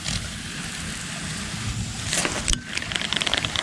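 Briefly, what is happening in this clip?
Baitcasting reel being worked on a retrieve.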